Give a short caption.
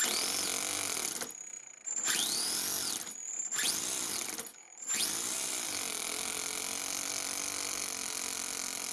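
Toyan single-cylinder overhead-cam four-stroke model engine in an RC car.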